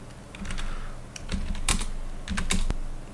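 Typing on a computer keyboard: a few short runs of keystrokes.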